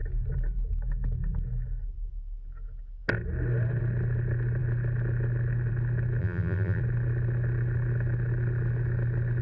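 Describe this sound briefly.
Smithy combination lathe-mill running, its chuck spinning an aluminium workpiece.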